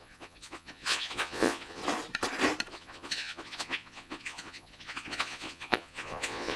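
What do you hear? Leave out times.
Close-up eating sounds: chopsticks clicking and scraping against a plate as food is pushed from it into the mouth, with chewing and crunching, in many short irregular bursts.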